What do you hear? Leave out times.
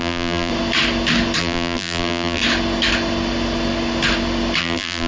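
About twenty sharp clicks at irregular intervals, some in quick pairs, over a steady electrical hum.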